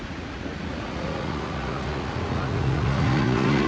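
A road vehicle's engine accelerating along the street, its note rising steadily in pitch and getting louder over the last few seconds, over a steady traffic hum.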